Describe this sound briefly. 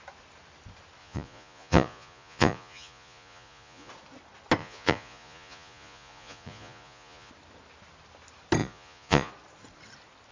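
Cleaver chopping a raw duck into pieces on a chopping board.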